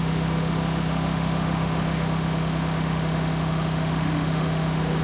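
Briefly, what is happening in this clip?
Small gasoline engine running with a steady drone.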